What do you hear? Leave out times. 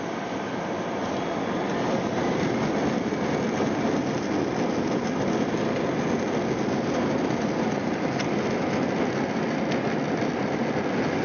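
Cabin noise of an Airbus A320 on its takeoff roll: the jet engines spooling up and the wheels rumbling on the runway as it accelerates. The rumble grows steadily louder.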